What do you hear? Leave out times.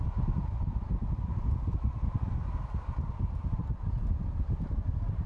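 Cabin noise of a city bus driving: a steady low rumble of engine and tyres on the road, with a faint whine that swells and fades a couple of times.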